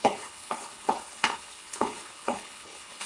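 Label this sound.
spoon and bowl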